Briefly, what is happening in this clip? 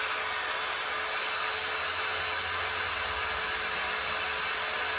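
Babyliss hot air brush styler running steadily, its fan blowing hot air as it is worked through a section of hair. The sound is a continuous whirr with a faint steady hum.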